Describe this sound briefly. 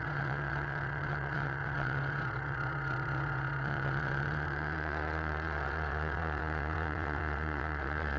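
Motorcycle engine under way in heavy rain, heard from the bike itself.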